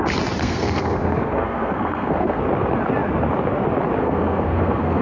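Fast-flowing muddy floodwater rushing, a steady dense roar with small crackles.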